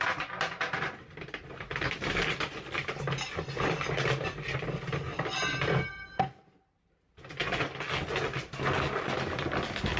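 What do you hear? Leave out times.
Large plastic bag of dry dog food crinkling and rustling as it is torn open and handled.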